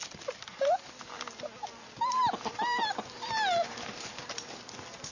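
Australian Shepherd-mix puppy yelping, about four short high cries in a row, as an older dog plays too roughly with it. Light scuffling clicks sound around the cries.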